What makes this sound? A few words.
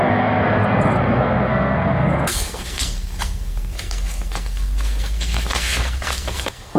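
paper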